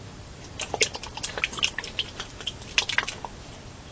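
Brush working thick wet acrylic paint onto a canvas: a run of faint, quick, sticky clicks and ticks starting about a second in.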